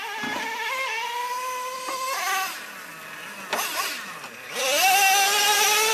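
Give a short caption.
Nitro-powered RC truck's small glow engine running at high revs, a high-pitched buzz that swoops up and down as the throttle is worked.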